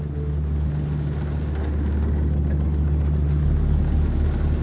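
A small boat's motor idling steadily with a low, even hum.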